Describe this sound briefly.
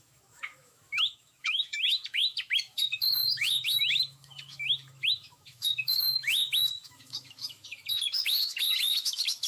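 Pied fantail (sikatan kipas) lure call: a busy, noisy chatter of quick, squeaky, downward-sweeping chirps in a near-continuous stream.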